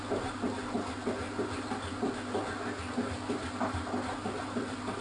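Antonio Merloni EBD Classic 1000 front-loading washing machine running a vinegar descaling cycle with a high water level. The motor hums steadily while the turning drum sloshes and splashes the water in a repeating rhythm.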